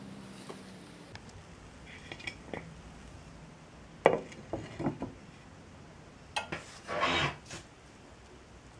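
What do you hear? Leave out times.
Kitchenware being handled: scattered knocks and clinks of a ceramic plate, a frying pan and a glass pan lid.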